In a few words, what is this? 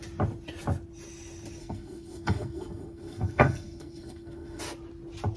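dog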